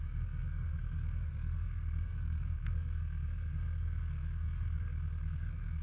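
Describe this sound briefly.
Honda CB1000R's inline-four engine winding down as the bike slows.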